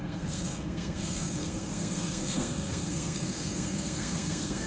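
Meat sizzling on a hot yakiniku grill, a steady hiss that grows louder about a second in. There is a single sharp click near the end.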